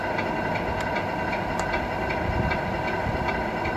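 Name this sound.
RC truck sound unit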